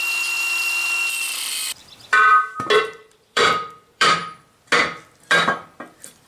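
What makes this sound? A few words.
angle grinder, hammer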